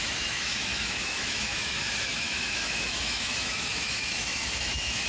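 Steady low background rumble with a faint high whine that drifts slowly in pitch, and a soft knock about four and a half seconds in.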